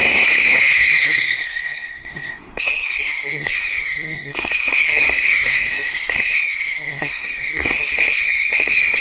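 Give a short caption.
Whistling fireworks and firecrackers going off in quick succession: many overlapping shrieking whistles, each falling in pitch, over a dense rattle of sharp cracks.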